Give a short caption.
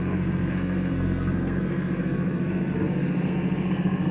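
JCB backhoe loader's diesel engine running steadily while its rear backhoe arm digs and lifts soil.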